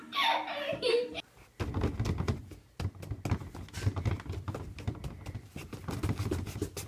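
Fists punching a heavy punching bag: an irregular run of dull thuds, starting about two seconds in, after a short burst of laughter at the start.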